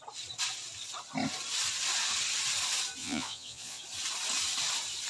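Native sow in labor giving a couple of short low grunts while rooting through and rustling the dry cogon grass bedding with her snout: pre-farrowing nest-building.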